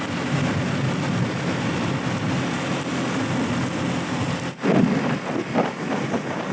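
Wind rushing over the microphone of a 50cc motorbike ride at road speed, a steady wash with the small engine's drone faintly under it. About five seconds in there is a brief dip, then the wind buffets louder and more unevenly.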